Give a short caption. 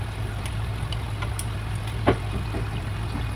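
Urad dal vadas deep-frying in a pan of hot oil, a steady sizzle over a low hum. Steel tongs click against the pan now and then as the vadas are turned and lifted.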